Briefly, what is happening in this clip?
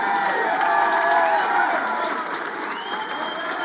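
Congregation applauding.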